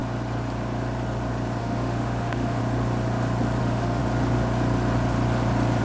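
Motor launch's engine running steadily with a low hum, slowly getting louder.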